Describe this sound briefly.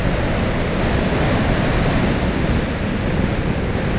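Wind rushing over the microphone of a camera mounted on a radio-controlled Floater-Jet model plane in flight.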